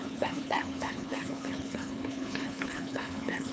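A dog whimpering faintly in short, soft whines, with light clicks and taps close to the microphone over a steady low hum.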